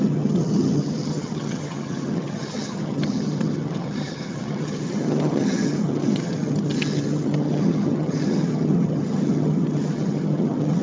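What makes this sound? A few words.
wind noise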